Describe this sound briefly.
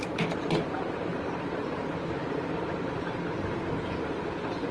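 Steady background noise with a low hum.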